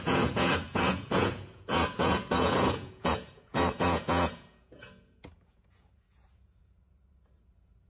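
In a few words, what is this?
hammer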